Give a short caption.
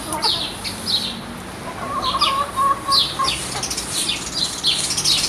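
Chickens feeding and calling.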